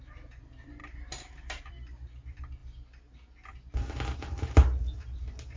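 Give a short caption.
Garrard 6-300 idler-drive automatic record changer working through its change cycle: small mechanical clicks and ticks as the tonearm swings over.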